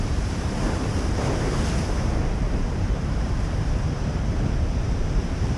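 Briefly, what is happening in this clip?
Heavy surf breaking on a rocky shore, with strong wind buffeting the microphone.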